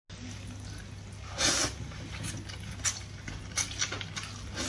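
Noodles slurped from a bowl of broth: one long, wet slurp about one and a half seconds in, then several shorter slurps.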